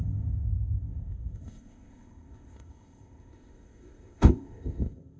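2021 Dodge Durango's power driver's seat motor running as the memory-seat setting moves the seat, stopping about one and a half seconds in. A few seconds later a car door shuts with a single thump, followed by a couple of lighter knocks.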